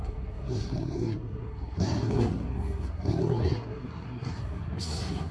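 Tigers with cubs calling: three short, low, throaty calls a little over a second apart.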